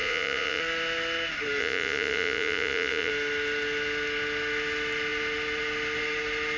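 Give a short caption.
Kohler-powered Prototype 1 race car's engine at racing speed, heard from the cockpit.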